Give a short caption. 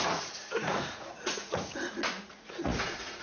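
A household commotion: several loud thumps and bangs among shrieking and laughing voices.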